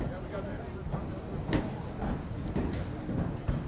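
Indistinct voices of players and onlookers over a steady low rumble, with a couple of sharp knocks, the loudest a little under two seconds in.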